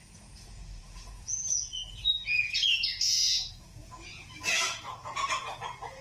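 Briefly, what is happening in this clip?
Pied bushchat (decu) singing.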